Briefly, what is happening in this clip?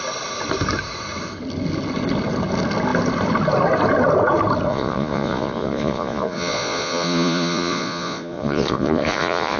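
Scuba diver breathing through a regulator underwater.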